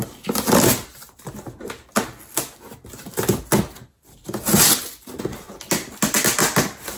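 Cardboard shipping box being handled and pried open by hand: irregular scrapes and rubs on the cardboard with dull thumps, and a quick run of ticks near the end.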